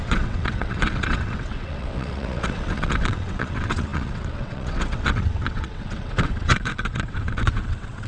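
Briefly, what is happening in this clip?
Riding a bicycle along a town street: wind buffeting the microphone with a steady low rumble, and frequent small rattles and clicks from the bike over the road surface.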